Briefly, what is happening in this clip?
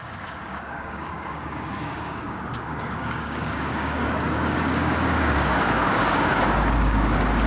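A passing vehicle.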